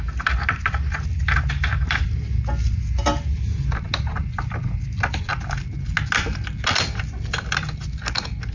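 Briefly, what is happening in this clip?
Scattered metal clicks and clinks of bolts, spacers and hand tools being handled and worked on a dirt bike's motor mounts.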